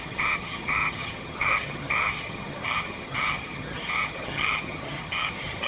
crex crex and evening silence, Rasina
phasing crex crex calls in the field
Põlvamaa, Estonia, 28 June 2010, 00:12